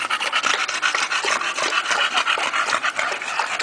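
An English bulldog lapping water from a plastic tub in a quick, steady run of wet laps.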